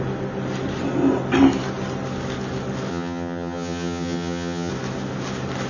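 Steady electrical hum from the running ice-roll machine's cold pan. A sharp click sounds just after the start, and a couple of light knocks follow about a second in.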